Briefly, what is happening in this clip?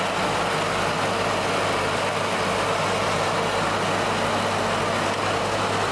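Biomass gasification power plant machinery running steadily, a loud constant low hum with a dense mechanical din over it.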